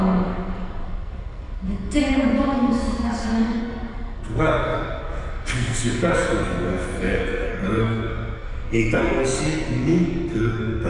R. da Cadeia, Elvas, Portugal - Sound piece
Vasco Araujo sound piece @ Museu de Arte Contemporanea de Elvas. Recorded with a pair of primo 172 omni mics in AB stereo configuration into a SD mixpre6.